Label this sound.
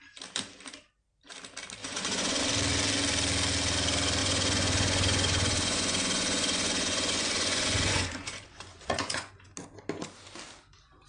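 sewing machine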